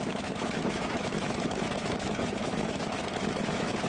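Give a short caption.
An engine idling steadily at an even speed, with no revving.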